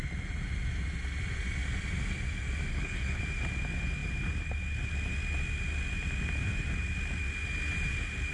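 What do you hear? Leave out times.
Triumph motorcycle engine running at a steady low road speed.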